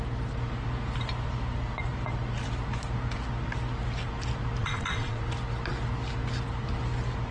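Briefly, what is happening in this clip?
Wooden spatula stirring in a stainless steel pan while julienned carrots go in.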